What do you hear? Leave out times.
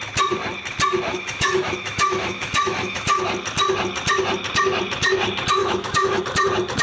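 Old Ruston & Hornsby 22 HP horizontal diesel engine just started, firing in slow, even exhaust beats.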